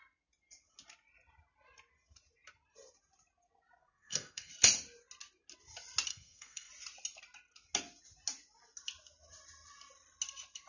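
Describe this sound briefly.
A screwdriver tip prodding and scraping at a small black plastic lock clip inside a DNP DS-RX1 photo printer's roller assembly: scattered sharp clicks and taps of metal on plastic and metal.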